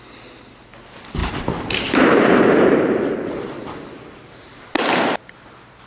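A baseball pitch: a thud about a second in, then a fastball smacks into the catcher's mitt with a loud, sharp pop that echoes through the large indoor hall for more than a second. Another sharp pop comes about four and a half seconds in.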